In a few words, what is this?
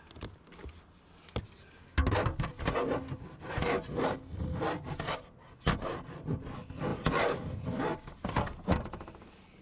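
kayak gear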